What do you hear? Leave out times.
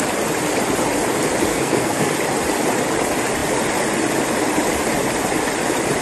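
A small river flowing, a steady, unbroken rush of water.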